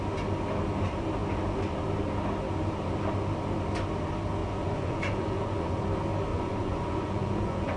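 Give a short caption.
Hotpoint front-loading washing machine with its drum turning steadily at low speed as the spin phase begins: a steady motor hum.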